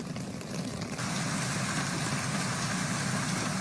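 Hailstorm noise picked up by a phone's microphone: wind buffeting the mic over a steady rushing roar, which grows fuller and brighter about a second in.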